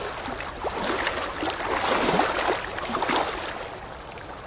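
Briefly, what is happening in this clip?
Water lapping and splashing against a small boat's hull in irregular surges, over a low rumble.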